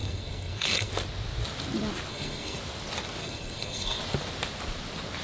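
A sharp snap about half a second in, then light rustling and scattered clicks of dry fallen bamboo leaves and stems being stepped on and handled at the foot of a bamboo clump.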